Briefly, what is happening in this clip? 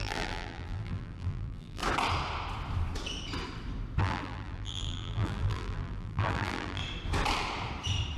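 A squash rally: the ball cracks off rackets and the court walls in quick, irregular shots, echoing in the hall, with short high squeaks of court shoes on the wooden floor between them.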